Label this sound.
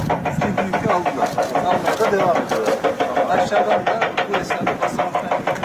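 crowd chatter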